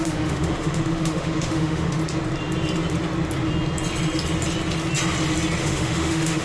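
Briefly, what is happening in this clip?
Egg sizzling as it fries in oil on an iron tawa.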